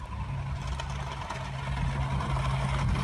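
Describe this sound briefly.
Miniature railway locomotive modelled on LNER A4 60024 'Kingfisher', running along garden track toward and past the microphone.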